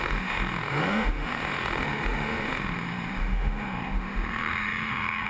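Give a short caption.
Dirt bike engine heard on board during a motocross race, revving up and dropping back over and over as the rider accelerates, shifts and rolls off around the track, over a steady rush of wind noise.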